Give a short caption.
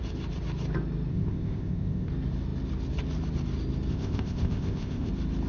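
Small hand brush scrubbing the aluminum transmission case around the weld joint, a scratchy rubbing that cleans the metal before TIG welding. Under it runs a steady low machine hum, the loudest sound throughout.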